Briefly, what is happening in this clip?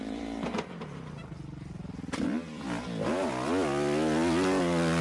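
Dirt bike engines revving and running across a string of short clips, the pitch rising and falling with the throttle, with abrupt changes where the clips cut. People's voices are heard under the engines.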